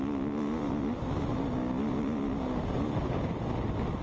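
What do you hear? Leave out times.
KTM 250 EXC-F single-cylinder four-stroke enduro motorcycle ridden hard over a rough dirt track, its engine revs rising and falling continually. Short knocks from the bike hitting bumps sound throughout.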